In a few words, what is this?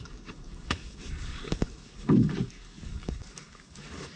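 thud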